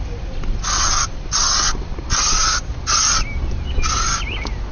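Aerosol can of OFF! insect repellent being sprayed in about six short bursts, each lasting a quarter to half a second, with brief pauses between them.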